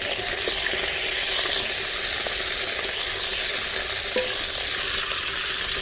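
Raw cauliflower florets frying in hot soybean oil in an aluminium karai, just added: a dense, steady sizzle with small crackles here and there.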